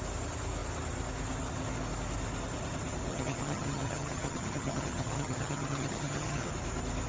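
Boat engine running steadily with a low, even hum, under a constant rushing noise of water and wind.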